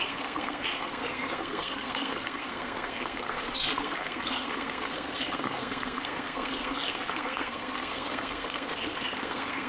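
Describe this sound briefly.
Birdbath fountain bubbling steadily.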